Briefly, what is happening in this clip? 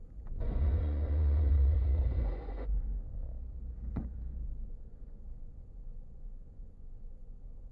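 Car engine idling, heard from inside the cabin as a steady low rumble.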